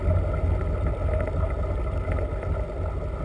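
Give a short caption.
Malibu VLX wakeboard boat's inboard engine and propeller heard underwater.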